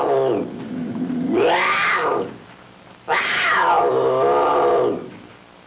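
Monster roars, three in a row, each rising then falling in pitch, with short gaps between them.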